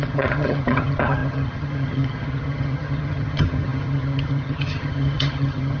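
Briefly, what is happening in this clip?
Tarot cards being handled on a table: a run of light clicks and taps.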